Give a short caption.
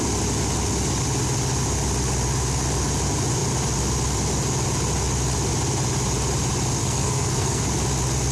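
Avro Lancaster bomber's Rolls-Royce Merlin V12 piston engines running loud and steady, with no change in speed.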